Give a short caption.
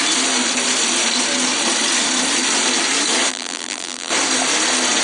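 Pedal-driven bicycle generator rig whirring steadily while being pedaled, with a hum that wavers up and down in pitch.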